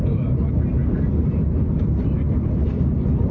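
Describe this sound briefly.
Steady low rumble inside an Airbus A330neo's passenger cabin in cruise flight: engine and airflow noise that does not change.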